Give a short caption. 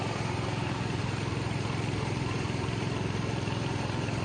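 Rice milling machine running steadily under load, driven by a small engine, while it mills paddy into white rice. A constant drone with no change in speed.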